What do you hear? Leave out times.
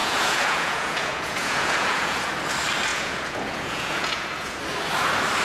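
Ice hockey play echoing in a rink: a steady hiss of skates scraping the ice that swells now and then, with a few sharp clacks of sticks and puck.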